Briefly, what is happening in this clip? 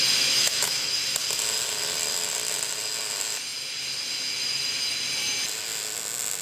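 Electric arc welding on steel: a steady crackling sizzle as weld beads are run along angle iron on a bumper, changing abruptly several times as passes stop and start.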